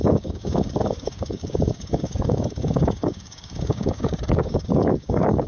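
Strong gusty wind buffeting the microphone, with the fabric streamer of a kinetic wind sculpture fluttering as its arm swings. The gusts come in uneven surges, dip briefly near the end, then come back stronger.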